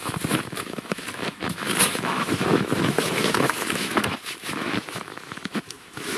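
Irregular crunching and rustling close to the microphone: footsteps in snow and stiff winter camouflage clothing moving, with knocks from handling a reel of fladry flag line.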